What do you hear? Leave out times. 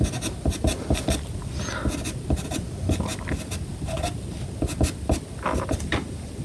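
Pastel pencil scratching faintly on paper in quick, short, irregular strokes, laying down dark fur hairs.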